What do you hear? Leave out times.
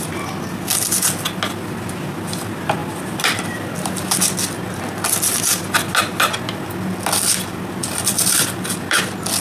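Kitchen knife slicing green chillies on a bamboo cutting board: short, irregular cuts and taps of the blade against the wood.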